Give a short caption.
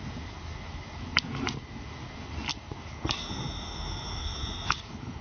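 Handheld video camera noise: scattered sharp clicks and taps of handling.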